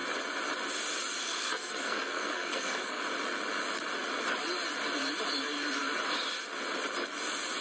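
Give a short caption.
Sony ICF-F12S portable radio's speaker hissing with loud, steady shortwave static while it is tuned between stations.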